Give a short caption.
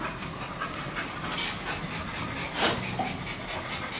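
Pit bulls panting steadily.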